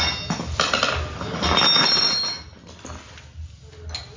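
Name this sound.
metal clinking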